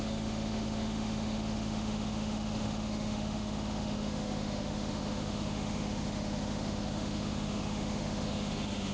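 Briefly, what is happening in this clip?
Engine-driven circular sawmill running.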